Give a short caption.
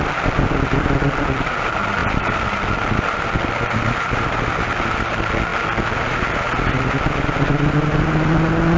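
Pair of West Bend 820 two-stroke kart engines running hard at race speed, the revs climbing and dropping several times, heard with heavy wind rush.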